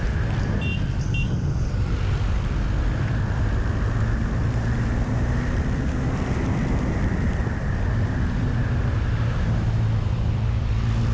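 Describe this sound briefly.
KTM Duke 390 single-cylinder engine running under way at speed, with heavy wind rush on the microphone.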